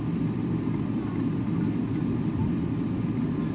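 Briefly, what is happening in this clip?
Steady low rumble of a jet airliner's engines and airflow heard from inside the passenger cabin while the aircraft taxis.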